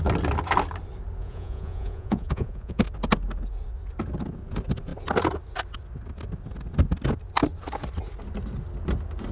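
Irregular sharp clicks and knocks of a plastic trim clip being worked out of a Citroën Berlingo's rear door panel with a hand tool, over a steady low hum.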